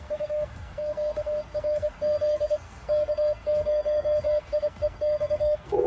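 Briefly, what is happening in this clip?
ICOM IC-7300 transceiver in CW mode: band hiss through a narrow filter.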